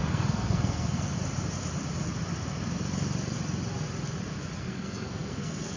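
Steady low rumble of passing road traffic, slowly fading away.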